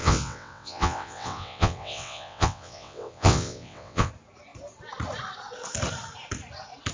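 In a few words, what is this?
basketball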